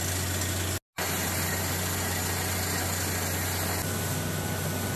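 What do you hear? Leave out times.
Water-well drilling rig running steadily: an engine drone under the rush of water and cuttings being blown out of the new borehole.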